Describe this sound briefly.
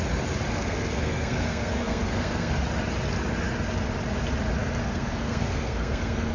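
Steady low rumble of road traffic and idling vehicle engines on a city street, with no single event standing out.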